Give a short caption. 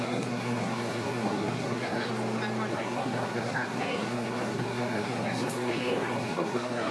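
A steady low hum under indistinct voices that carry on throughout.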